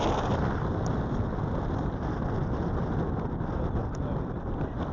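Very strong mountain wind buffeting the camera's microphone: a loud, deep rumble that rises and falls a little but never lets up.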